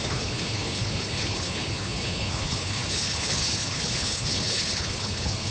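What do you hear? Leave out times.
Long freight train's cars rolling steadily along curving track, a continuous rumble and clatter of wheels on rail.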